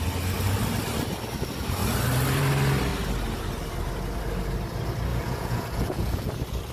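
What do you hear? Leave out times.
Heavy diesel construction machinery engine running and revving up now and then, with a few sharp knocks.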